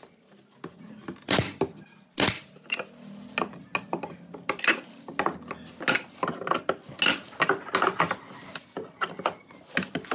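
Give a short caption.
Irregular sharp knocks and clicks of wooden bench parts being fitted and driven together, with the shots of a pneumatic nail gun. The strikes come singly and in quick clusters.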